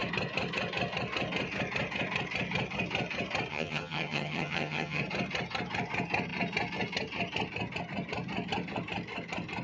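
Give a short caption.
A small fishing boat's engine running steadily at an even speed, with a fast, regular beat.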